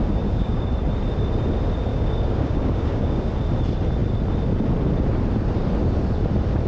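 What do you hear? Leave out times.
Wind rushing over a GoPro HERO10 mounted on the roof of a moving car, with road noise underneath. The rush is loud, steady and heaviest in the low end. A thin, steady high whine runs through it.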